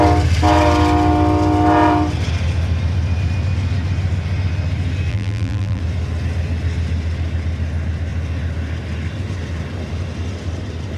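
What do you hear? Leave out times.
Amtrak passenger train passing at speed behind two GE Genesis diesel locomotives.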